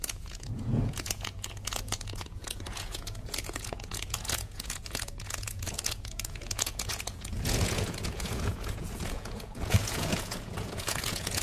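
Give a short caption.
Small plastic candy wrappers crinkling as fingers squeeze and turn two marshmallow candy packets.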